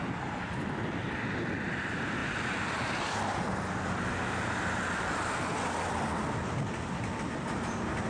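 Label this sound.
train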